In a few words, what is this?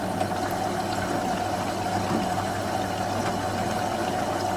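washing machine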